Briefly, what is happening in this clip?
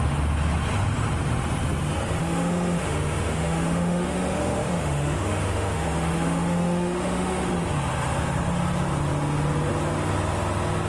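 2005 Ford F-350's 6.0 L Power Stroke turbo-diesel V8 running hard on a chassis dyno.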